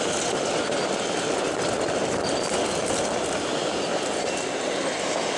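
Gusty wind rushing over the microphone in a snowstorm, with scattered irregular clicks and crunches of footsteps in ice cleats on snowy pavement.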